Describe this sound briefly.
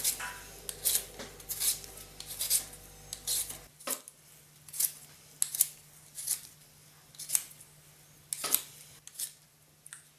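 Small kitchen knife peeling a raw potato by hand.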